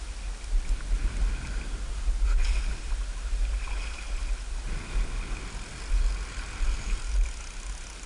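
Wind buffeting the action-camera microphone in gusts, a heavy low rumble over the slap and lap of choppy lake water. A single sharp click about two and a half seconds in.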